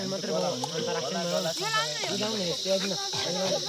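A steady, high-pitched insect chorus, crickets or similar, drones throughout, with several people chatting over it.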